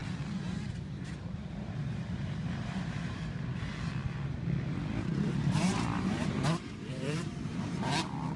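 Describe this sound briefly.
Motocross dirt bikes riding a dirt track, their engines revving up and down through the gears.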